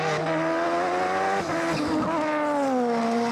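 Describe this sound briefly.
Racing car engines revving hard as the cars power up the hillclimb.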